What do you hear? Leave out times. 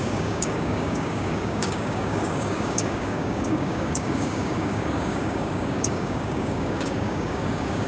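Steady rushing roar of a gas brazing torch flame heating a copper air-conditioner refrigerant pipe to solder a leak, with strong wind on the microphone.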